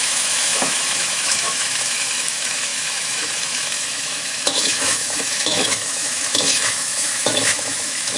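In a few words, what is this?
stir-fry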